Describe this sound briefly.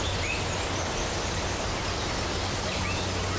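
Wild birds calling with short, scattered chirps and whistles over a faint, steady outdoor hiss, with a low steady hum underneath.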